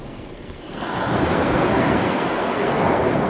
Agiofaraggo Canyon Footpath, Festos, Greece - Waves on pebbles in Agiofarago
The interaction of the water with the pebbles has been captured in this recording.